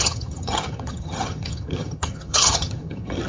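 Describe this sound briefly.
A person chewing and eating close to the microphone.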